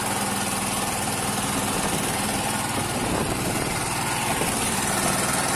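Small petrol engine running steadily at low speed aboard an open wooden fishing canoe.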